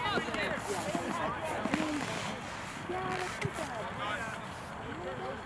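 Scattered distant shouts and calls from soccer players and sideline spectators during play, none of it close to the microphone.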